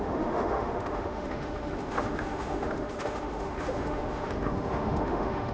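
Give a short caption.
Steady rush of sea water in a swell-swept shallows, an even noisy wash.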